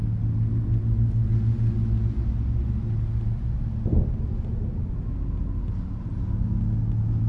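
A deep, steady rumble, like a ship's engine on a stormy sea, with a single sharp thunderclap about four seconds in.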